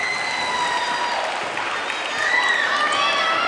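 Audience applauding steadily in an arena, with a few faint voices from the crowd.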